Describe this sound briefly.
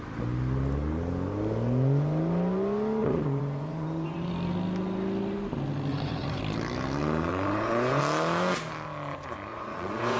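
Modified Audi A4 saloon accelerating hard away through several gears, its engine revving up and dropping in pitch at each upshift, with a sharp crack at some of the shifts.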